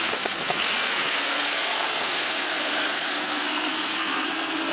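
Isuzu D-Max 3.0 diesel pickup's engine running steadily under load as the truck drives through a muddy, water-filled ditch, its note settling into a steady hum about halfway in over a constant hiss.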